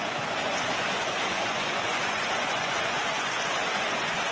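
Steady rushing of a river in flood: fast, muddy floodwater churning past.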